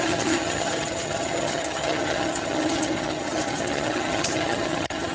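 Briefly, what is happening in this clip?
Hand-cranked Champion 400 geared forge blower being cranked steadily, its gearing giving a continuous whirring hum as it pushes air into a freshly lit coal fire.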